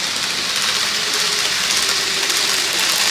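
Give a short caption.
N gauge model trains running on the layout.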